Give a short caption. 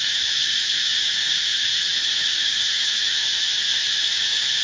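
A steady chorus of insects: a continuous high-pitched buzz in several pitches that goes on without a break or change.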